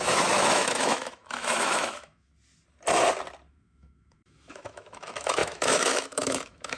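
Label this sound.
marbles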